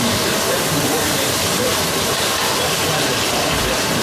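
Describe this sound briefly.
Ground meat sizzling in a frying pan as a steady hiss.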